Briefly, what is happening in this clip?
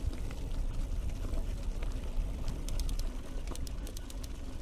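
Mountain bike being ridden on a wet, muddy, rooty forest trail, heard through an action camera: a steady rumble of wind on the microphone and of tyres on the trail, with the bike rattling and scattered sharp knocks over bumps.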